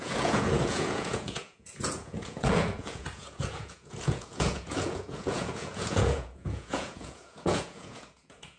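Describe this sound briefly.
A cardboard box being handled and opened.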